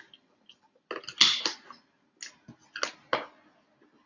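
Fingers rubbing and pressing sticky vinyl transfer tape onto a clear plastic box lid: scattered clicks and taps on the plastic, and a scratchy crinkling rustle of the tape about one and a half seconds in.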